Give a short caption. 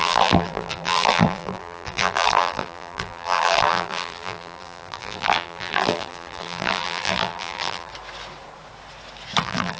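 Large kitchen knife cutting the skin off a celeriac on a wooden cutting board.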